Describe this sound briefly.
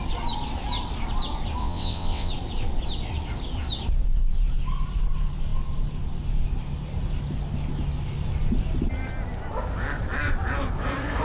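Domestic poultry calling: a long run of quick, high, repeated peeps.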